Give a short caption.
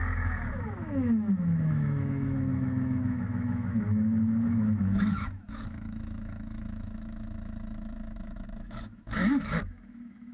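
Motor of a radio-controlled model lobster boat, heard from on board.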